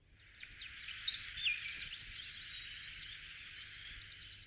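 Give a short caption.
Brambling calls.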